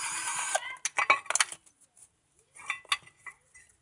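A steady hissing noise cuts off suddenly under a second in, followed by metal parts clinking and knocking as a brake caliper is handled and set against a steel adapter bracket and disc rotor.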